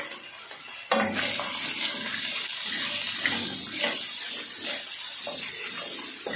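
Water running steadily from a kitchen tap into the sink, turned on suddenly about half a second in, with a few faint knocks of things under the stream.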